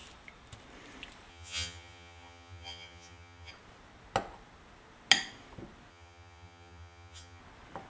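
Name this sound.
food preparation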